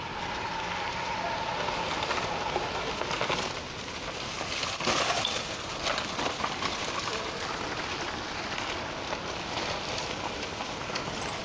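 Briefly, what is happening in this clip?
Mountain bikes riding over dry fallen leaves on a dirt trail.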